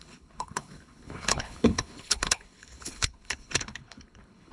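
Irregular clinks and knocks of fishing gear being handled in a boat, as a second, larger landing net is got out and set down.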